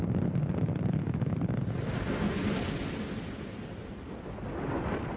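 Atlas V rocket engines during ascent: a deep, crackling rumble that fades away over the second half.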